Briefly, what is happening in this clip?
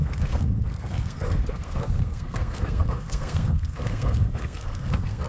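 Labrador retriever panting as it trots, heard through a camera mounted on its own harness, with repeated low thumps from its gait jostling the mount.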